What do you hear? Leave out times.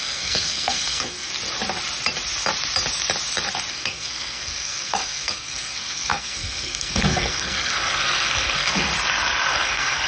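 Diced red onion and ginger sizzling in hot oil in a pan, with a spatula clicking and scraping against the pan as it is stirred.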